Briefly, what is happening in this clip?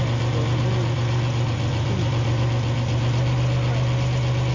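Car engine idling steadily, run so the freshly welded exhaust pipe can be checked for leaking weld spots.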